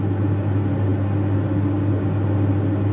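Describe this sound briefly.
A steady low mechanical hum from a kitchen appliance or fan.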